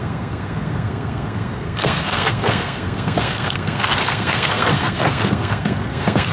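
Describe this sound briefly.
A low room hum.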